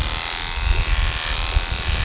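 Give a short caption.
Electric hair clippers running steadily, shaving a camel's coat.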